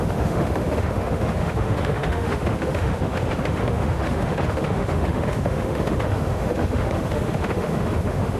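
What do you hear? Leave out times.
Wind buffeting the microphone over the steady drone of a towboat's engine and the rush of its wake while the boat runs at speed.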